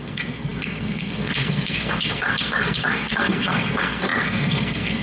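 A run of light, sharp taps, about three a second, over a steady low room hum.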